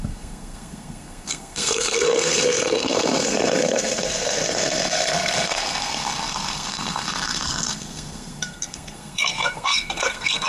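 Water poured from a stainless steel camp pot onto coffee grounds in a smaller pot, for about six seconds, its pitch rising as the pot fills. A few light clinks near the end.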